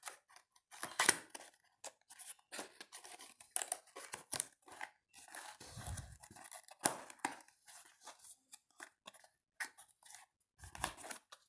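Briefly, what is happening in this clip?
Cardboard box and clear plastic packaging being handled and pried open: a continuous run of sharp crinkles, clicks and scrapes, with a few brief dull thumps.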